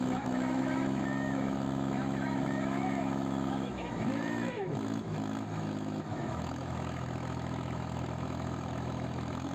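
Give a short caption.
Diesel engines of a Sonalika DI 745 and a New Holland 5620 tractor running flat out under heavy load, pulling against each other in a tug of war.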